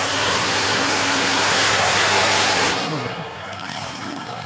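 Modified pulling tractor with several supercharged engines running at full throttle under load. The engine note falls about two seconds in, and the sound drops off sharply at about three seconds.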